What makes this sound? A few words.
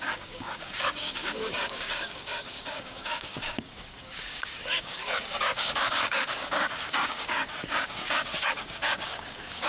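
dog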